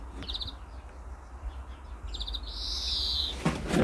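A small bird outside calling high: a quick trill about half a second in, then another trill running into a longer high call near the end, with a bump right at the end.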